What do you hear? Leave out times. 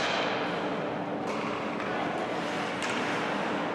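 Ice hockey play in an arena.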